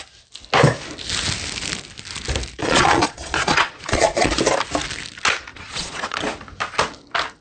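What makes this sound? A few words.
plastic packaging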